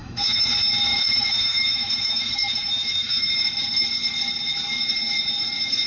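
Wheelock MB-G6-24 fire alarm bell starts ringing about half a second in and keeps ringing steadily: the first smoke detector has tripped, putting the FM-200 suppression system into its general alarm stage.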